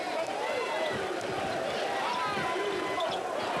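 Basketball arena crowd noise during live play, a steady murmur of many voices, with a few short squeaks of sneakers on the hardwood court.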